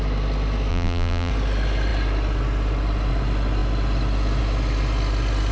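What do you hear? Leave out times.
Bobcat MT55 mini track loader's diesel engine idling steadily.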